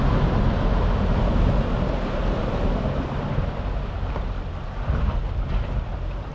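Mitsubishi Triton ute driving through a creek crossing: rushing, splashing water with the engine running underneath. The sound fades as the ute moves away up the rocky creek bed.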